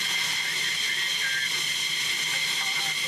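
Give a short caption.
F-15E Strike Eagle's jet engines idling: a steady high whine of several held tones over a continuous rushing hiss.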